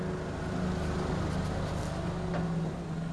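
An engine running nearby with a steady low hum, fading away near the end.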